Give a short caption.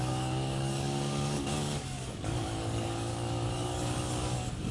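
Motorcycle engine revving hard in long rising pulls as the rider accelerates through wheelies. The pitch climbs several times, with brief dropouts between.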